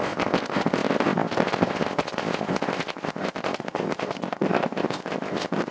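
Exhaust crackle from Starship's Super Heavy booster and its 33 Raptor engines in ascent: a dense, irregular crackling and popping that never lets up.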